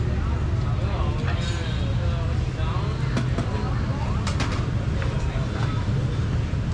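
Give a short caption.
Busy city street ambience: a steady low rumble of passing motorbike and car traffic, with people's voices talking in the background.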